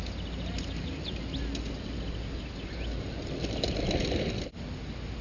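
Mountain bike passing close on a dirt trail: tyre noise swells with rapid ticking of the freewheel as the rider coasts, then cuts off sharply about four seconds in. Faint bird chirps earlier over a steady low rumble.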